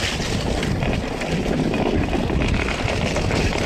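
Full-suspension mountain bike (Orbea Occam TR M30) rolling down a dry dirt singletrack. Its tyres crunch over dirt and roots, and the bike gives a continuous rattle of small knocks over a steady low rumble.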